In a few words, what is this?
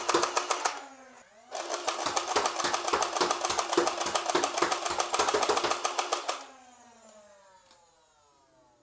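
Nerf blaster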